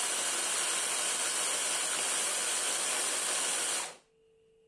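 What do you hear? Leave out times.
Electric mini chopper-style blender running steadily as it blends a thick yogurt-and-spice marinade.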